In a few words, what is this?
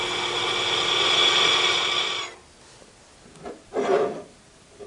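drill press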